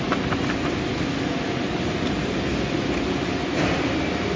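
Steady hum of factory machinery running, with a few faint clicks early on.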